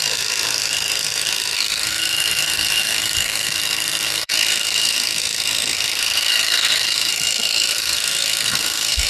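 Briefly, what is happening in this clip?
Electric pet clippers running steadily as they shave through a Persian cat's matted, damp coat, with a high-pitched buzz.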